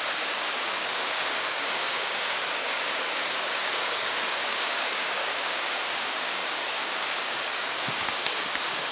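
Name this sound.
stream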